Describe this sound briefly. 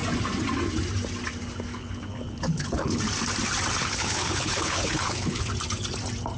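1937 Standard Madbrook toilet flushing.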